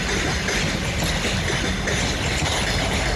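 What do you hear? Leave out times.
Passenger coaches of a departing train rolling past, their wheels clattering over rail joints and points in a steady, dense clickety-clack.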